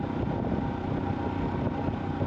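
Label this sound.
motorcycle engine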